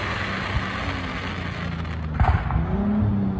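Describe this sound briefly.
Aerial fireworks shells bursting.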